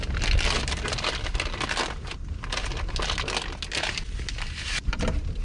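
Foil-lined plastic bag of panko breadcrumbs crinkling as it is handled and the crumbs are poured from it into a small bowl, in irregular rustling bursts.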